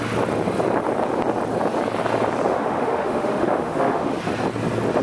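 John Deere T670 combine harvester running steadily while threshing wheat, with wind buffeting the microphone.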